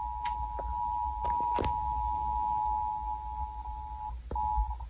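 Emergency Alert System attention signal: two steady tones sounding together, the 853 and 960 Hz EAS alarm, played through a TV speaker. It starts just after the beginning and breaks up briefly a few times near the end. A single sharp click sounds about one and a half seconds in.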